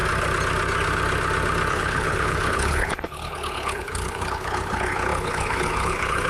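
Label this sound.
tractor engine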